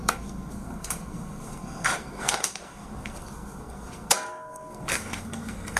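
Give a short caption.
Small scattered clicks and taps of metal surgical instruments, a scalpel and artery forceps, working at the incision over a steady room hum.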